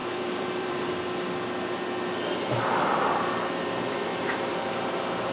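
Excel vertical machining center running a program: a steady whir of the spindle and axis drives with a constant whine, and a brief rushing hiss about two and a half seconds in.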